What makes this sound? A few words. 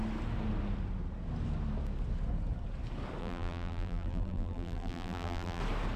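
wind and waves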